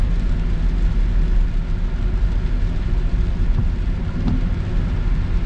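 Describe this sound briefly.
Car driving through heavy rain, heard from inside the cabin: a steady low rumble of engine and road noise under an even hiss of tyres on wet road and rain.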